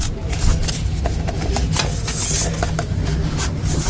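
Handling of a cardboard sleeve as it is slid off a wooden knife box: quiet scraping and rustling with scattered light clicks and taps. There is one sharper click about two seconds in, followed by a short hiss of card sliding over wood.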